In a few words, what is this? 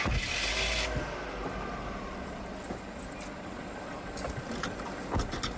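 car engine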